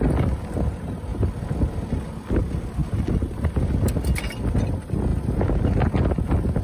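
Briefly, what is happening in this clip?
Massey Ferguson 399 tractor's six-cylinder Perkins diesel engine running steadily.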